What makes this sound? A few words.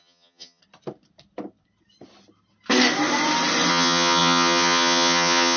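table saw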